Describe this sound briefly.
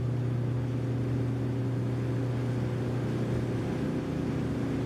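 Steady low drone of a ship's engine, one deep hum with overtones above it, over the rush of water and sea wind.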